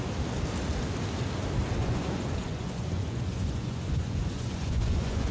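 Ocean surf washing against the shore, with wind buffeting a phone's microphone in low gusts that swell again near the end.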